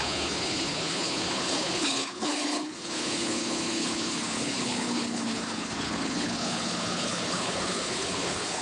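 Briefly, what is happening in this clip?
Diesel engines of a convoy of modern farm tractors and a Unimog driving past one after another, a steady mix of engine and tyre noise with slow pitch glides as each machine goes by.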